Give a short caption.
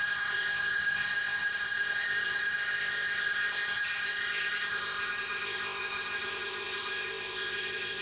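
Rotary-tool spindle of a desktop CNC milling machine running at high speed as its engraving bit cuts into a board.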